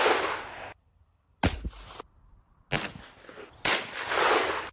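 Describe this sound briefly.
Taurus Tracker 627 .357 Magnum revolver firing full-power .357 Magnum rounds: six sharp reports.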